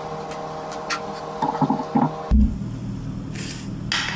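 Hot oil frying sfenj dough rings in a saucepan, faint under a few light ticks and clinks of a utensil, with one sharp knock about two seconds in and brief rustling bursts near the end.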